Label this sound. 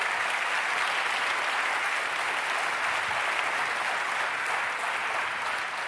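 audience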